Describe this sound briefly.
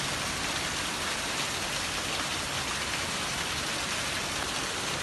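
Heavy rain falling steadily, a constant hiss of drops on paving and standing water, mixed with a stream of runoff pouring off the roof edge and splashing onto the ground.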